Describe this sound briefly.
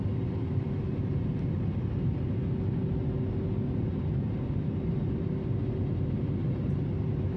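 Steady jet engine and airflow noise inside the cabin of an Airbus A321neo in descent.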